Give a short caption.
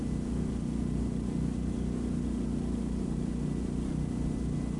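A motor running steadily, a low, even hum.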